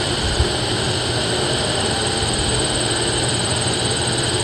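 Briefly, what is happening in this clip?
Steady high-pitched insect chorus, like crickets.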